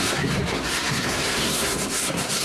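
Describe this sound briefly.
Hand-sanding a pine dresser top with a sanding pad.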